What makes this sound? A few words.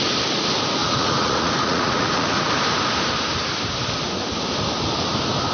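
ocean waves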